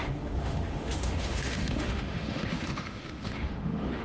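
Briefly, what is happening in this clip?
Wind rumbling on the microphone.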